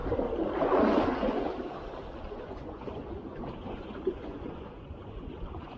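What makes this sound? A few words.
waves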